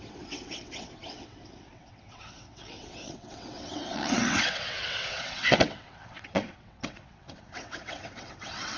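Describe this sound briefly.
Arrma Talion brushless electric RC truggy driving on grass: motor and drivetrain whine rising and falling in pitch as it speeds up and slows down, with tyre noise.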